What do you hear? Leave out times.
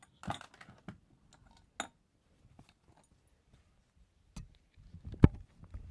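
Scattered clicks and rustles of a cat pawing and moving about close to the microphone on a foam floor mat.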